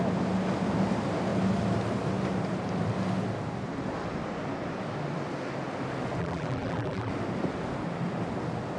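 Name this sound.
ocean waves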